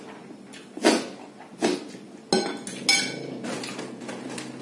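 Metal fork and spoon clinking and scraping against a ceramic plate of noodles, with four sharp clinks in the first three seconds, the last one ringing briefly.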